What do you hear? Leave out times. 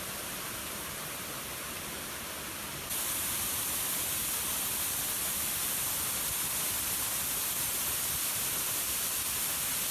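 Steady rush of falling water from Stiles Falls, a 40-foot waterfall on Purgatory Creek, and its cascades.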